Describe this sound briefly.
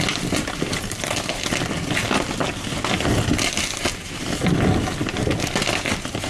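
Chunks of coloured chalk crushed and crumbled in bare hands over a bed of chalk dust: dense, gritty crackling and crunching, the soft fizzing crumble called a foamy sizzle.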